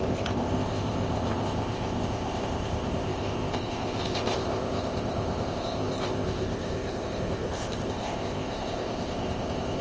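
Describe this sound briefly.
A few faint metallic clicks as the cam sprocket and timing chain of a Cadillac 472 V8 are worked loose by hand, over a steady low hum.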